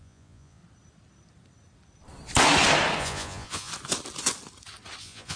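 A sudden loud bang about two and a half seconds in, its noisy tail dying away over about a second, followed by light crunching footsteps on gravel.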